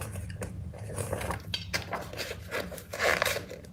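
Paper rustling in several short bursts as an instruction booklet is handled and opened, the clearest a little past three seconds in.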